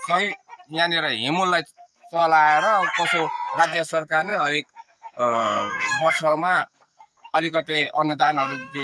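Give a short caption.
Domestic chickens clucking, with a rooster crowing, under a man's speech.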